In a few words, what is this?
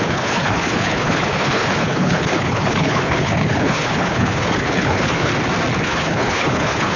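fireworks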